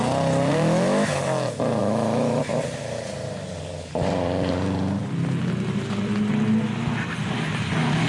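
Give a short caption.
Rally cars driving hard past the spectator on a wet stage, engines revving up and dropping back through gear changes as each car accelerates out of the bends.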